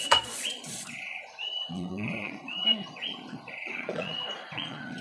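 An airbrush spraying paint in a few short spurts of hiss during the first second. Under it, a small animal repeats a short chirping call about twice a second.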